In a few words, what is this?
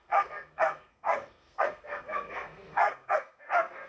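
dog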